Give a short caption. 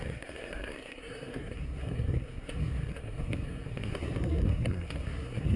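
Mountain bike ridden along a dirt trail: an uneven rumble of knobby tyres on dirt and the bike rattling over the ground, mixed with wind on the microphone.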